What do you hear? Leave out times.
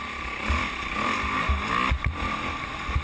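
Enduro motorcycle engine running as the bike rides over a rough, bumpy dirt trail, with many short knocks and clatter from the bumps.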